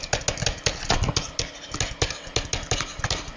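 Stylus tapping and scratching on a tablet screen as words are handwritten: irregular sharp clicks, several a second.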